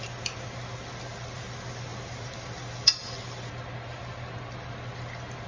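Pork, onion and kimchi sizzling faintly in a saucepan over a steady low hum, with a few light clicks near the start and one sharp clack about two and a half seconds in.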